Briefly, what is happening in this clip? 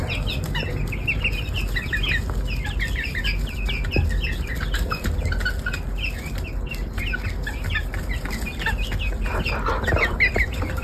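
A flock of young mixed-breed pullets peeping and chirping without a break, many short high calls overlapping, over a low steady hum.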